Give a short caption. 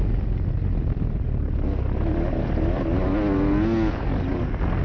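250-class motocross dirt bike engine revving hard and dropping back again and again as the rider accelerates, shifts and brakes around the track, with wind buffeting the helmet-mounted camera.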